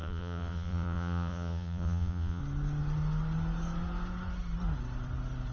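Classic Austin Mini Cooper's A-series four-cylinder engine heard from inside the cabin while driving. Its note rises at the start, holds, then drops in pitch about two seconds in and again near the end, over a steady rumble of road and wind noise.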